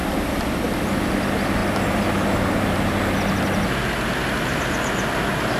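Steady open-air background noise with a faint low drone that shifts in pitch about three and a half seconds in, and a few quick series of faint high chirps.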